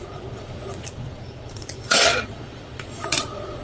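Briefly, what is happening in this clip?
Small pliers clicking on thin wire as it is bent and twisted into a loop.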